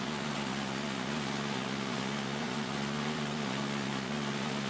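River cruise boat's engine running steadily under way, a constant drone with an even hiss over it.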